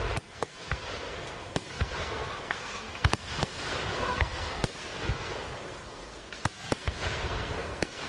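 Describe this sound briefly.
Aerial firework shells bursting one after another.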